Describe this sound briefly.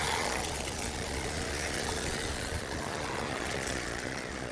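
Road traffic passing.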